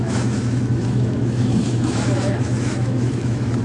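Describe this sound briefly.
Supermarket ambience: a steady low hum, with faint voices of shoppers in the background.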